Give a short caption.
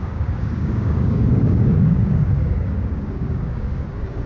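Gulfstream G650 business jet's twin Rolls-Royce BR725 turbofans at takeoff power, a loud roar as it lifts off.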